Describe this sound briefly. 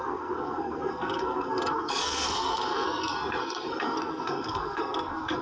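Steady work-yard noise with scattered light metallic clicks and ticks.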